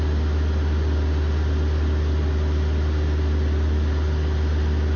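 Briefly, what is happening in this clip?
Steady drone of a single-engine propeller light aircraft's engine and propeller in flight, heard from inside the cockpit, with a deep low hum and a constant higher tone above it.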